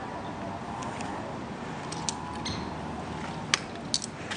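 A few light, scattered clicks of a hand working the motorcycle's controls, over a faint steady hiss; the engine is off.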